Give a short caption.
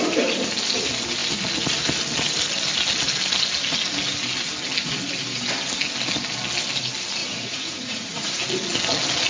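Duck breast searing in a hot pan, the fat sizzling steadily.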